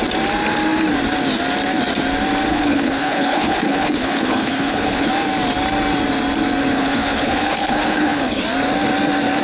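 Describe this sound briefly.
Small electric garden tiller running steadily as its tines churn grass, wood chips and soil in a raised bed.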